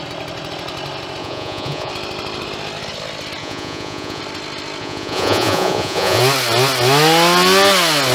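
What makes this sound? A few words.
chainsaw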